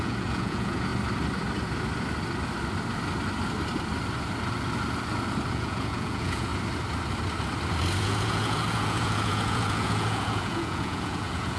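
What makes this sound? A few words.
engine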